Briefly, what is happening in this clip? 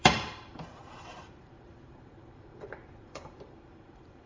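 A pan set down on a glass-top electric stove.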